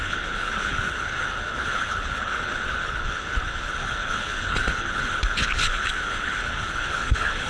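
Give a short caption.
Small tour boat's engine running steadily at low speed, with a constant whine over a wash of water.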